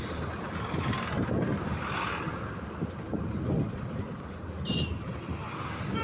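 Road noise heard from a moving vehicle in traffic: a steady low engine and road rumble with irregular thumps. A brief high beep comes about four and a half seconds in, and a short vehicle horn toot near the end.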